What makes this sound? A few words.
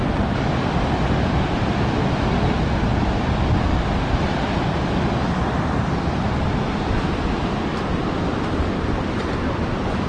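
ocean surf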